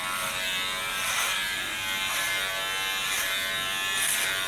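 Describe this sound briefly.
Cordless hair clipper buzzing steadily as it shaves the hair on the side of the head, with a couple of faint clicks along the way.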